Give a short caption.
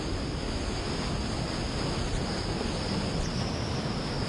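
Whitewater rapids rushing over a rocky drop: a steady, loud rush of white water.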